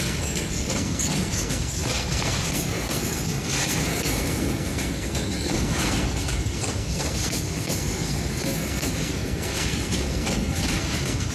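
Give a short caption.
Freight train of covered wagons rolling past.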